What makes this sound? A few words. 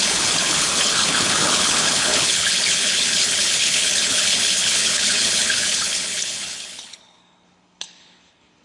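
rushing noise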